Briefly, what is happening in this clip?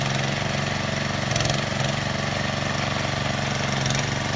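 Small single-cylinder 6.5 hp petrol engine running steadily, driving the hydraulic pump of a homemade mini excavator, its note wavering briefly a few times as the arm and bucket are worked.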